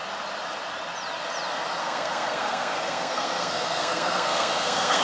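Loaded Volvo FH 540 tractor-trailer climbing a steep grade under load, its engine and turbo noise swelling steadily louder as it approaches and draws level, with a thin high whistle running over it.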